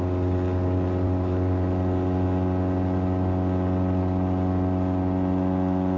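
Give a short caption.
LN-3 Seagull's pusher engine and propeller running steadily at power, heard from inside the cockpit as a constant drone.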